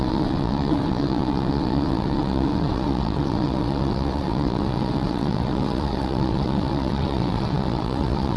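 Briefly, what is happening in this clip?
Steady hum inside an electric multiple-unit train carriage.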